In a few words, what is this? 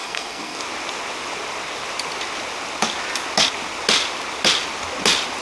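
snapping wood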